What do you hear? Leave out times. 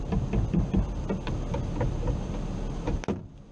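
Snow brush and ice scraper scraping and knocking on a car windshield, heard from inside the cabin, in a string of short strokes over a steady hum.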